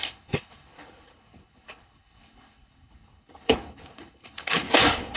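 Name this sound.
power driver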